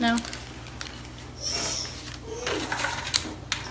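Plastic squeeze bottle of cannoli filling being squeezed into mini cannoli cups: a few light clicks and a short hiss about halfway through.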